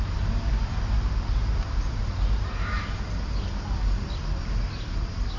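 A bird calling once about two and a half seconds in, followed by a few short, faint chirps, over a steady low rumble.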